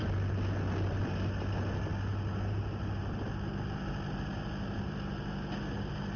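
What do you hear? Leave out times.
Hydraulic excavator's diesel engine running close by, a steady low hum that swells in loudness a couple of times as the machine works.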